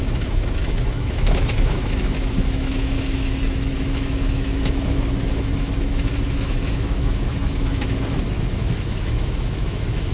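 Car driving in heavy rain, heard from inside the cabin: a steady low rumble of the engine and tyres on the wet road, with rain on the car. A steady hum runs through the middle and fades out near the end.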